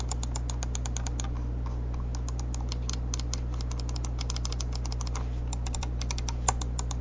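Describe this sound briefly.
Budget gaming mice's button switches clicking in a sound test: runs of rapid clicks alternating with single, louder clicks, over a low steady hum.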